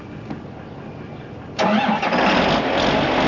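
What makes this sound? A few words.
tractor engine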